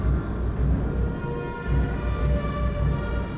湖西村, Huxi Township - on the Road
In the street, Close to schools, Traffic Sound, Came the voice of the school orchestra
Husi Township, 202縣道, 21 October 2014